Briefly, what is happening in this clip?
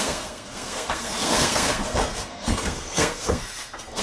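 Cardboard boxes and packing material being handled and opened.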